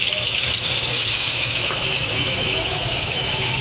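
Cut potato and raw green banana pieces dropped into hot oil in a kadhai, setting off a steady, high hissing sizzle of deep frying.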